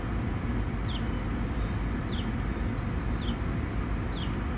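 A steady low rumble of outdoor background noise, with a bird giving a short, falling chirp about once a second.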